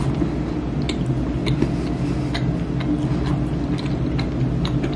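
A person chewing a mouthful of Darrell Lea Rocklea Road chocolate, milk chocolate with marshmallow and crunchy peanut, with the mouth closed: faint, irregular small clicks and crunches over a low room hum.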